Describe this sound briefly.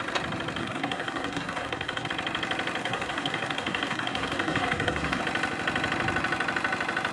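Single-cylinder engine of a two-wheel walking tractor running with a steady knocking beat as it drags its cage wheels through a flooded paddy.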